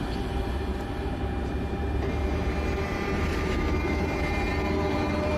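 Z2N double-deck electric train moving off along the platform, with its traction motors whining in steady tones over wheel-on-rail noise and growing louder. The sound cuts in abruptly under half a second in.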